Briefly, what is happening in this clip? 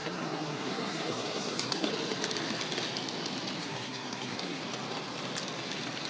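Hornby OO-gauge A4 Mallard model locomotive and its coaches running on the track.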